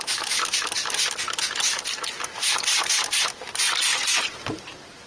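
Hand trigger spray bottle misting the potting soil in seedling cups: a rapid series of squeezes, each a short hiss, loudest about two and a half to four and a half seconds in.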